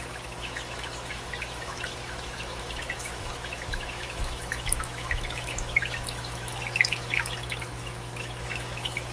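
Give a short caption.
Glass lily-pipe outflow and its clear clip being handled.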